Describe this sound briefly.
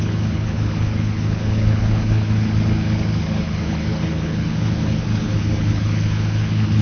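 Riding lawn mower engines running steadily in a low hum.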